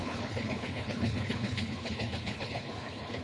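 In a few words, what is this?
freight train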